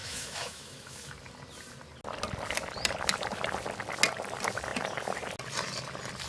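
Chicken curry boiling in a kadai over a wood fire: a dense bubbling crackle with fine pops, quieter at first and suddenly louder about two seconds in.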